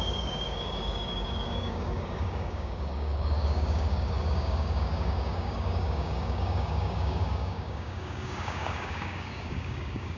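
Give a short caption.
Metra commuter trains' diesel-electric locomotives running at a station: a deep, steady engine drone.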